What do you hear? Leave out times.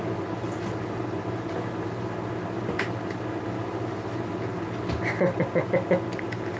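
Steady low mechanical hum in a small room.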